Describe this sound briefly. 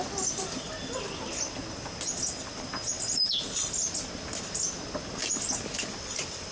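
A bird calling.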